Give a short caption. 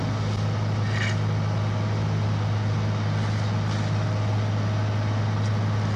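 Sumitomo HA60C asphalt paver's diesel engine running steadily, a constant low drone.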